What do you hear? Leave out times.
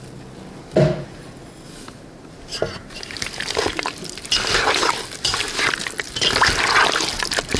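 Raw chicken pieces, yogurt and spice powder being mixed by hand in a pot.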